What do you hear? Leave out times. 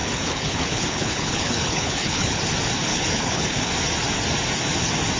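Steady rushing of creek water flowing over a concrete low-water crossing and spilling off its edge, an even wash of noise with no distinct events.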